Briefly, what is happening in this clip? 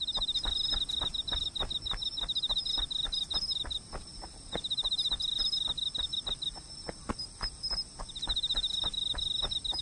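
Night insect chorus.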